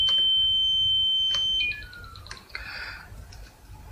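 Piezo buzzer driven by a sine-wave generator, sounding a steady high tone of about 3 kHz near its resonant frequency, then cutting off a little under two seconds in. A few faint, brief, lower tones follow, stepping down in pitch as the generator frequency is turned down.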